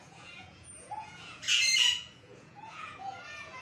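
A loud, shrill squawk or shriek lasting about half a second, about two seconds in, over faint wavering background voices.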